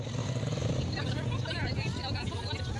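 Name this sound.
street traffic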